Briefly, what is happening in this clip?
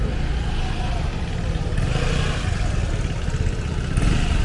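City street traffic: a motor vehicle's engine running close by.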